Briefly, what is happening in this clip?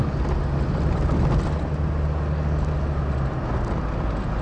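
Car driving on a winding road: engine running under steady tyre and road noise, the engine note shifting up and down several times as the speed changes through the bends.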